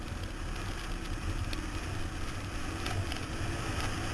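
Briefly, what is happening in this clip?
Off-road dirt bike engine running hard under load while climbing.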